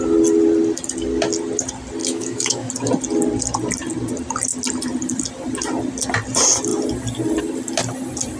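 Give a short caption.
Close-miked eating: wet mouth clicks and smacks while chewing.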